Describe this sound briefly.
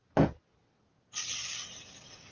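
Hands handling a phone, a steel ruler and a small aluminium cup on a desk: a series of sharp knocks and clunks.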